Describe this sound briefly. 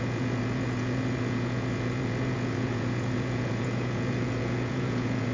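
Aquarium pump running steadily: a constant low hum with a faint high whine over a hiss of moving water.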